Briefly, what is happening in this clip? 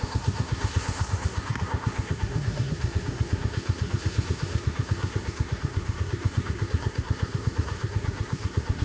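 An engine running steadily at a low idle.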